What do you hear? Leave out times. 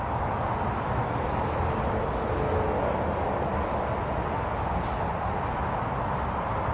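Steady noise of multi-lane highway traffic: a continuous rush of tyres and engines from cars passing at speed.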